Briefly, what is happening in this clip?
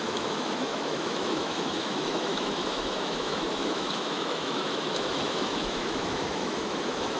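Shallow rocky stream rushing over riffles: a steady, even rush of flowing water.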